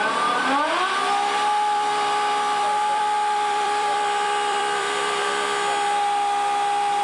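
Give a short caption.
Air motor of a pneumatic exhaust-valve grinder starting up.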